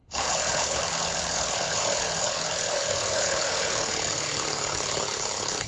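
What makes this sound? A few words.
power driver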